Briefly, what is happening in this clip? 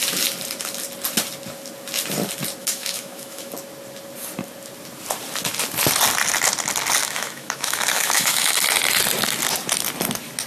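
A puppy chewing and wrestling a plush zebra toy on carpet: irregular rustling and crinkling of the toy's fabric, with small clicks and knocks, coming in uneven bursts.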